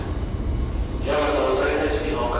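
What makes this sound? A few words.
train station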